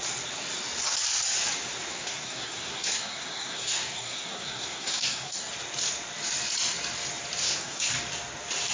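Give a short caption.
Small plastic toy vehicle clicking and rattling on a hard tiled floor as it is handled and pushed along: short scattered knocks.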